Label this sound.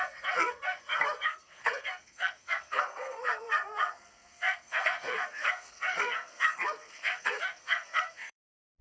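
dog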